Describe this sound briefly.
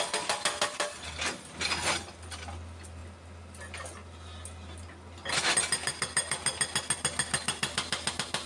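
Hydraulic rock breaker on a Hitachi excavator hammering rock in repeated bursts of rapid, even blows, over the steady drone of the excavator's diesel engine.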